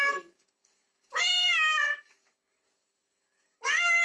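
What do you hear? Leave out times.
Domestic cat meowing loudly while being bathed.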